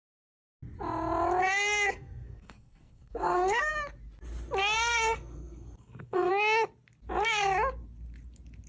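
Five long, drawn-out meows, one after another, each rising and falling in pitch.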